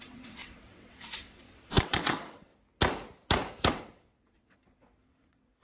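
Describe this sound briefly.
Pistol-caliber carbine firing in quick strings.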